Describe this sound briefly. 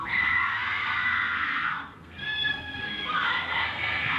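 A girls' soccer team shouting a cheer together in a huddle.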